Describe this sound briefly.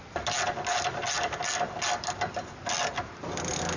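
Socket ratchet clicking through a series of strokes as a nut on the sway bar link is run down.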